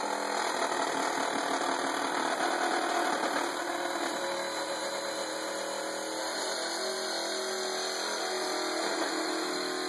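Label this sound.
reciprocating saw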